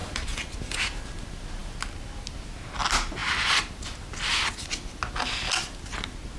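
Plastic scraper card drawn across a metal nail-stamping plate to scrape off excess nail polish. A sharp click about three seconds in is followed by a few short scraping strokes, the last ending in another click.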